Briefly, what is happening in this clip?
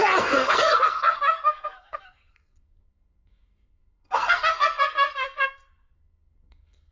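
A man laughing in six separate short takes with silent gaps between them, each a quick run of pulsing laugh syllables.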